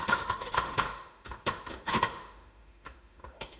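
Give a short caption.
Irregular clattering, knocks and clicks as a stand mixer and its hard parts are handled and set in place, some of the hits ringing briefly. The motor is not running.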